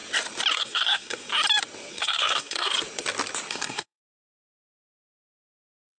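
A dog whining in a run of short, high-pitched whimpers that bend up and down in pitch; the sound cuts out completely about three and a half seconds in.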